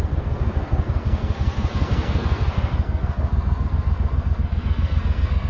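ProDrive mud motor pushing a flat-bottom boat along at speed: a steady run of fast, even engine pulses under a rushing hiss. The hiss eases a little about halfway through, and the sound cuts off suddenly near the end.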